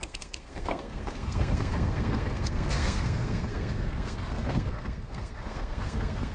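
Wind buffeting the GoPro's microphone, with tyre and trail rumble from a mountain bike being ridden, building about half a second in and then holding steady. A quick run of sharp clicks comes at the very start.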